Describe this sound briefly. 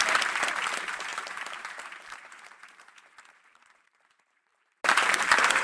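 Audience applauding in a small room, with many hands clapping.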